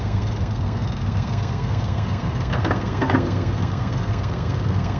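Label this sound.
excavator engine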